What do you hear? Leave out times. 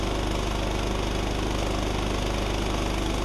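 Woodland Mills HM126 portable bandsaw mill's gas engine running steadily under load as the saw head is pushed along a Douglas fir log, sawing a board.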